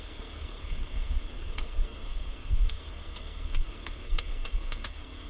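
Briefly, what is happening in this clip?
Small USB LED clock fan running.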